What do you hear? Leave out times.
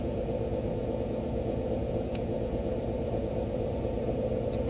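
Steady low machine hum.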